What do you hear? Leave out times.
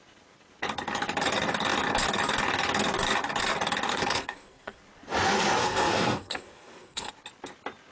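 Hand-cranked cut-away constant-mesh gearbox with its gear train spinning and rattling.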